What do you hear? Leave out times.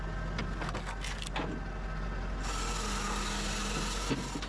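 Pilkemaster firewood processor working through a log.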